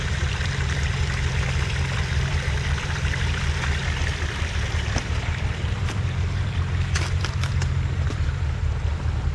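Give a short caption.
Small mountain stream trickling over sheet rock.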